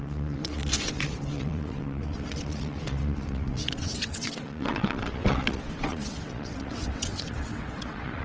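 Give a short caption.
Butyl tape being unrolled and pressed onto a plastic antenna base: scattered soft crackles, scrapes and taps.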